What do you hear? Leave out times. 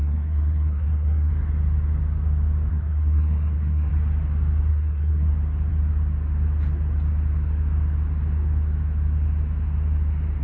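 Steady low drone of a river cruise ship's engines.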